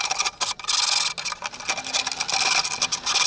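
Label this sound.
scraping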